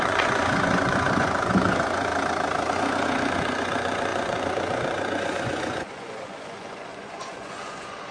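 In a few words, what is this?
engine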